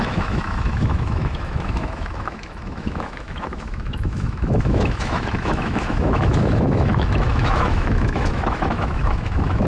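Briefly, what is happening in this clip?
Mountain bike riding a rough trail: wind buffeting the microphone over a steady tyre rumble, with frequent rattling knocks from the bike over the ground.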